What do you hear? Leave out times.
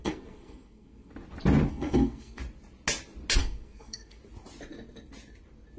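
Irregular knocks and clatters of handling in a metal roasting tin as peeled chestnuts are placed around a stuffed turkey.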